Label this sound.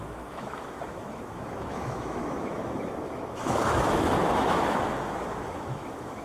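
ocean waves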